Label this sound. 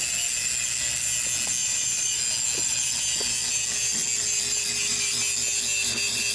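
power tool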